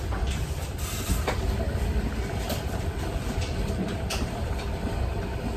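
De Rucci salon hood hair steamer running: a steady low rumble with a few faint sharp ticks scattered through it.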